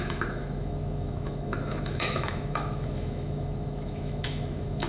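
Hand-held can opener being worked on a can: a few faint, sharp metallic clicks, the loudest a little after two seconds in, with a couple more near the end.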